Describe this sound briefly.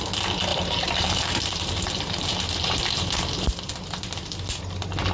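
Sabudana (sago) papad deep-frying in well-heated mustard oil in an aluminium kadhai: a steady crackling sizzle as the papad puffs up.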